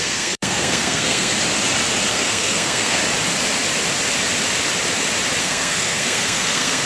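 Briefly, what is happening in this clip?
Cascading waterfall spilling over stepped rock ledges: a steady rush of falling and splashing water.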